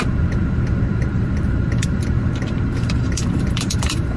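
Steady low rumble inside a running car, with a few light clicks and taps scattered through it.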